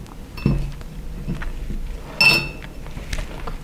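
Two light clinks with a brief ring, about half a second and two and a half seconds in: a paintbrush knocking against a hard container.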